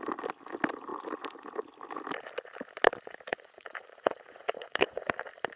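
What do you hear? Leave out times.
Underwater sound inside a submerged fish trap where a swarm of Chinese minnows is feeding, played sped up: a steady watery hiss with many small clicks.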